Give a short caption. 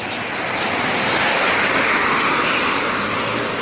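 A road vehicle passing close by.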